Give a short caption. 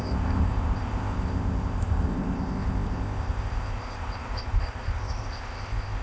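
Boeing 737-800's CFM56-7B jet engines running at low power, a steady distant rumble and hum.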